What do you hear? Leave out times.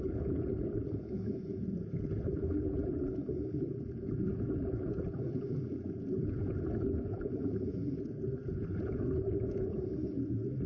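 Muffled underwater sound through a camera's waterproof housing: a steady low rumble of water.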